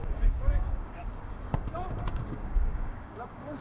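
Players' voices calling across an open football pitch, with a low wind rumble on the microphone that dies away about three seconds in. A couple of sharp knocks sound in the middle.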